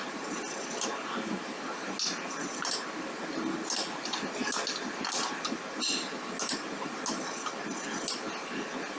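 Computer mouse buttons clicking irregularly: about a dozen sharp clicks, some in quick pairs, over a faint steady hiss.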